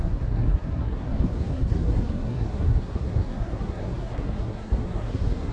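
Wind rumbling on the microphone over the steady wash of Baltic Sea surf breaking on the shore.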